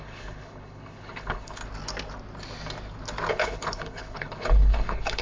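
Small clicks and rattles of wires and plastic connectors being handled inside a vacuum cleaner's housing, growing busier in the second half, with one dull low thump about four and a half seconds in.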